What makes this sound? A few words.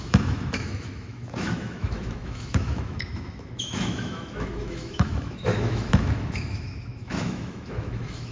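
basketball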